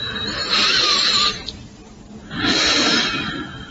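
A man's slow, quiet breathing close to the microphone: two long breaths about two seconds apart, each lasting about a second.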